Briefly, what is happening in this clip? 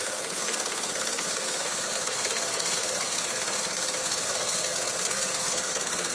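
A 35mm motion picture projector mechanism, belt-driven by an electric motor through a leather belt, running fast with a rapid, steady mechanical rattle.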